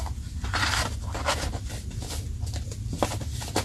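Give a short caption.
Paper cards and envelopes rustling and sliding into a small cardboard box.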